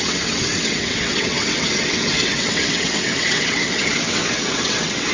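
Garden hose spraying water from inside an air-conditioner condenser out through its plugged coil fins, a steady hiss and splatter as the dirt that was blocking airflow is washed off.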